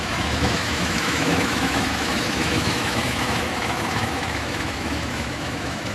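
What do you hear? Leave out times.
Lionel tinplate toy trains running on three-rail O-gauge tinplate track.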